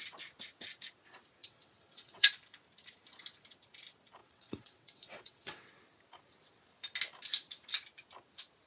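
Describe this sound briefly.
Small metal clicks, taps and rattles of the parts of a grinder's multi-jig being handled as its seat is taken out and a skew-chisel section fitted, coming in irregular clusters with quiet gaps between.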